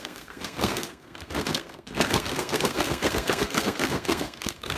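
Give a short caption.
Brown paper bag of popcorn coated in caramel, folded shut and shaken vigorously: a loud, fast crinkling of paper and rattling of popcorn.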